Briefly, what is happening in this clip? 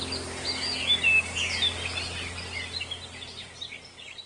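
Birds chirping over a steady low hum.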